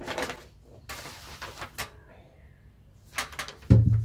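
Handling noises at a table: brief rustling and a few light clicks and knocks as a stemmed tasting glass is drunk from and set back down and a sheet of paper is handled.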